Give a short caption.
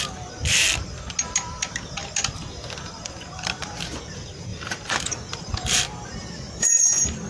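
Small metal clicks and rustling as a steel twist drill bit is handled at a keyed drill chuck.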